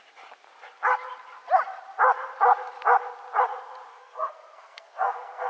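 A dog barking repeatedly, about nine short barks in a row starting about a second in, some of them sliding up in pitch.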